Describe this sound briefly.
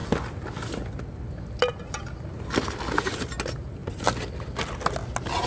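Cardboard and packaging rustling and crinkling as a hand rummages in a plastic basket of cat-food supplies, with scattered sharp clicks and knocks.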